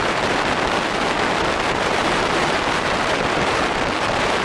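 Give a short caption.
Steady rushing noise of an Ivatt steam locomotive running at speed, picked up with the microphone held out of the window in the slipstream, so wind noise on the microphone dominates and no separate exhaust beats stand out.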